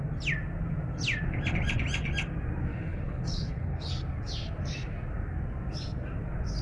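Small songbirds chirping over a steady low rumble. Two sharp falling calls come near the start, then a quick run of chirps about two seconds in, then scattered single calls.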